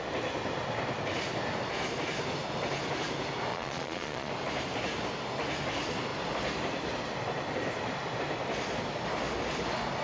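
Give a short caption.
Long container freight train passing close by at speed: a steady, loud rumble of steel wheels on the rails, with a regular clickety-clack as the wagons' wheels cross the rail joints.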